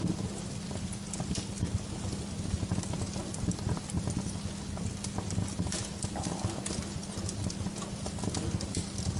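Campfire wood crackling: faint, irregular sharp pops and snaps over a low steady hum.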